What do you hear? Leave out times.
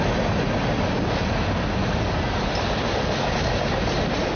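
Freight cars of a passing freight train rolling by close up, a steady loud rumble and clatter of steel wheels on rail.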